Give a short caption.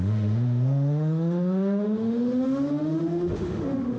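Nissan Skyline R34 GT-R's twin-turbo RB26 straight-six, through an HKS exhaust, pulling hard through the gears: the engine note climbs and dips at each upshift.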